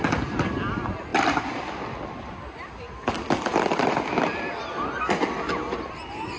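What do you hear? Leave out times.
Fireworks going off.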